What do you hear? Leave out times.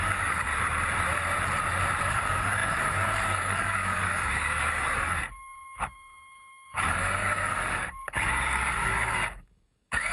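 Electric drive motor and gearbox of a Kyosho Blizzard SR radio-controlled snowcat running under throttle, with its rubber tracks churning snow, picked up close by a camera mounted on the vehicle.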